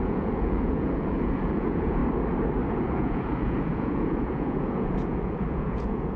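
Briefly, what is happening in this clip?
Boeing 727's three rear-mounted Pratt & Whitney JT8D turbofan engines spooling up to takeoff power.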